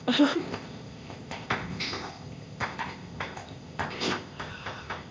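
Table tennis rally: a celluloid-type ping-pong ball clicking back and forth off rubber-faced paddles and the table top, a steady run of sharp clicks, often in quick pairs of paddle strike and table bounce.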